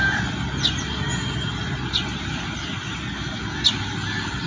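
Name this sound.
rooster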